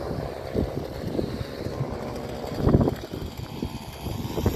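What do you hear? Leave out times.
Wind buffeting the microphone.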